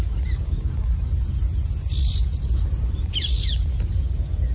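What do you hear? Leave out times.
Insects chirping steadily in a fast, high, pulsing trill, with a few short bird calls, over a faint low rumble.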